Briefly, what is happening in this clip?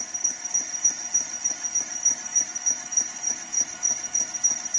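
Line boring machine running, its rotating boring bar and cutting tool boring a steel pin hole in an excavator bracket.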